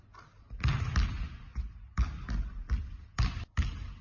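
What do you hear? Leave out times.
Basketballs bouncing again and again on a hardwood gym floor during dribbling drills, with short high squeaks of sneakers on the court between the bounces.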